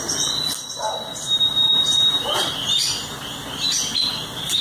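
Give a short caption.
Bird chirping and whistling in short, high rising and falling calls.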